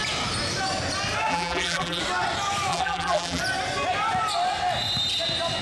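Basketball dribbled on a hardwood gym floor, with many short sneaker squeaks as players cut and stop, most of them in the middle seconds. Voices echo in the large gym throughout.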